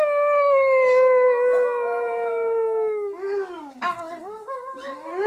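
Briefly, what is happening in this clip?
Dog howling.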